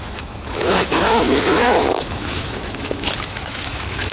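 Zipper of a Maxpedition nylon pouch being pulled open around the pouch in one run lasting about a second and a half, followed by a few light clicks as the open pouch is handled.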